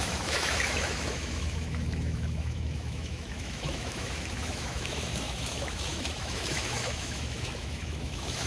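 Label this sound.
lake waves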